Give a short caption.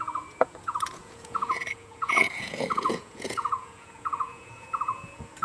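A repeated animal call.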